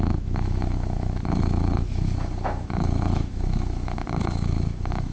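Kitten purring close to the microphone, the purr swelling and easing with each breath about once a second, then fading out near the end.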